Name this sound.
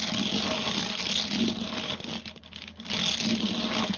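rubbing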